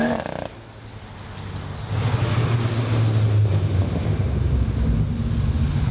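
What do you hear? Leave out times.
A string of sports and tuned cars accelerating past one after another, each engine note revving up and falling away, echoing off the concrete underpass.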